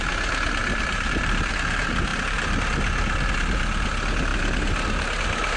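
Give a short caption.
Kia Bongo III truck's diesel engine idling steadily, heard close up at the engine bay.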